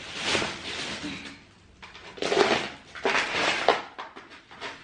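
A black plastic bag rustling and cat litter being scooped out of a litter box, in several short bursts of rustling and scraping with a couple of sharp clicks about four seconds in.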